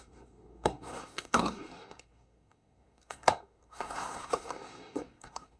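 Cardstock strip being wrapped and pressed around the base of a small paper box: soft paper rustling with a few light taps and clicks scattered through.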